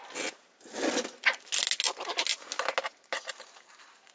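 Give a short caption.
A small screwdriver working screws out of a plastic Turbo Power Twin Turbo 3200 hair dryer housing, with scattered clicks, scrapes and rattles as the casing is handled. The noises come in separate clusters with quiet gaps between them.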